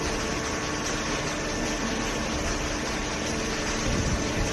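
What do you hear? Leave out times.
Fully automatic hydraulic paper baler and its feed conveyor running: a steady mechanical drone with a faint hum of pump tones that swell and fade.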